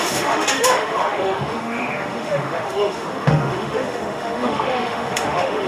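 Indistinct chatter of several spectators' voices, with a knock about three seconds in and a sharp click near the end.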